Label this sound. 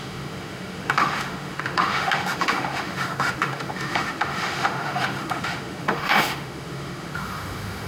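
spoon and mug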